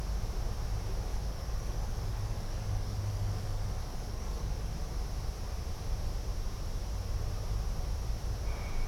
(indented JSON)
{
  "title": "Ascolto il tuo cuore, città, I listen to your heart, city. Several chapters **SCROLL DOWN FOR ALL RECORDINGS** - Terrace August 10th afternoon in the time of COVID19 Soundscape",
  "date": "2020-08-10 14:41:00",
  "description": "\"Terrace August 10th afternoon in the time of COVID19\" Soundscape\nChapter CXXIV of Ascolto il tuo cuore, città. I listen to your heart, city\nMonday, August 10th, 2020. Fixed position on an internal terrace at San Salvario district Turin five months after the first soundwalk (March 10th) during the night of closure by the law of all the public places due to the epidemic of COVID19.\nStart at 2:41 p.m. end at 3:12 p.m. duration of recording 30'49''",
  "latitude": "45.06",
  "longitude": "7.69",
  "altitude": "245",
  "timezone": "Europe/Rome"
}